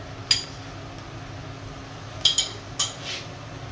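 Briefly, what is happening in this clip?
A ceramic bowl clinking against the rim of a nonstick pan, a few sharp taps at a time, as chopped onions are knocked out of it.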